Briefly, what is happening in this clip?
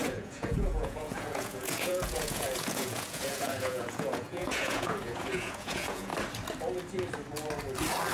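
Cardboard trading-card box being torn open along its perforated strip and its foil card packs handled, crinkling: scattered rips and rustles.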